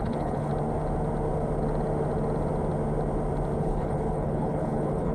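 Skoda Octavia RS 2.0 TDI four-cylinder diesel heard from inside the cabin: the engine note drops as the throttle is lifted at the start, then settles into a steady low drone at light load. Tyre and road noise run under it while cruising.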